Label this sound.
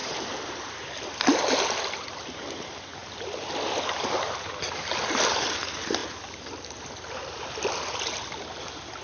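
waves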